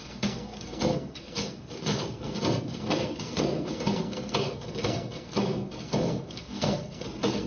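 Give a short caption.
A paper book handled close to a microphone as an instrument: pages rustled, flapped and tapped in a dense, irregular stream of clicks and rustles.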